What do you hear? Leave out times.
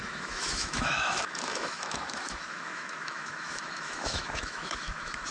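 Small gear being handled.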